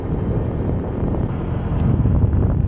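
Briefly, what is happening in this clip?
Wind rumbling on the microphone while a motor scooter rides at speed, mixed with the scooter's running and road noise.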